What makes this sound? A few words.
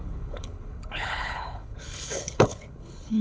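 glass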